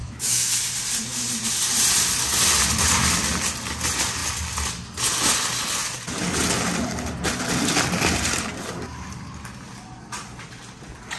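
Aluminum foil crinkling and crackling as it is folded and crumpled tightly around a smoked pork butt, dying down near the end.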